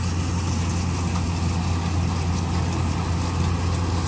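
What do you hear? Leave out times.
Kubota DC-95 combine harvester's diesel engine running steadily under load while cutting rice, a continuous low drone that grows gradually louder as the machine comes close.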